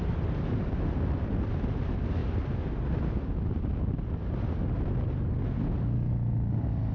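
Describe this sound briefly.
Harley-Davidson motorcycle's V-twin engine running on the road, with wind rushing over the microphone.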